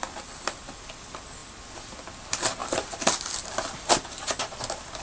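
A packet of marshmallows being pulled at and torn open: its plastic wrapper crinkling and rustling, a few faint ticks at first, then a quick run of sharp crinkles from about halfway through as the hard-to-open packet is worked at.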